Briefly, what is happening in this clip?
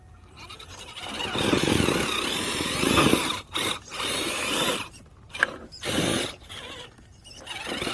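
RC rock crawler's electric motor and geared drivetrain whining in repeated throttle bursts as the truck climbs a rock ledge, with tires working against rock and dirt.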